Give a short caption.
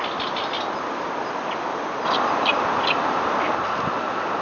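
Oriental reed warbler singing.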